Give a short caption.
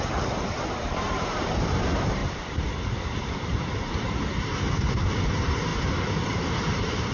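Rough sea surging and breaking against rocks, with strong wind gusting across the microphone in low, uneven rumbles.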